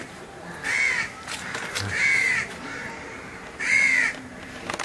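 A bird calling repeatedly: four short calls spaced about a second apart.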